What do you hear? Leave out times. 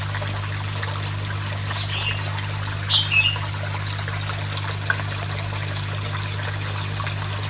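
Water trickling steadily into a small koi pond, over a constant low hum, with a few short high chirps now and then.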